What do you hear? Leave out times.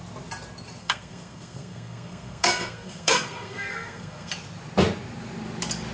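A handful of sharp clinks and knocks of a ceramic bowl against a china plate as food is turned out of the bowl onto it.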